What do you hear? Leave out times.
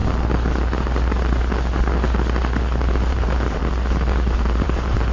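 A steady hiss like rain falling on a surface, running evenly over a low hum.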